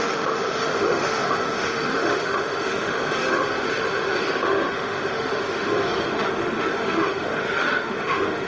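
Gauge 1 (1:32 scale) model train wagons and a passenger coach rolling past on the track: a steady rolling rumble with faint clicks as the wheels pass over the rail joints.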